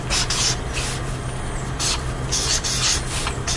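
Marker pen writing on paper: a string of short scratchy strokes, several a second, as the letters are drawn.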